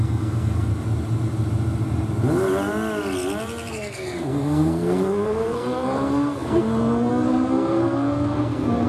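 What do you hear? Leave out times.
Sport motorcycles drag racing.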